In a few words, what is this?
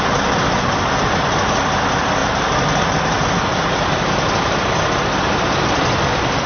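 diesel engine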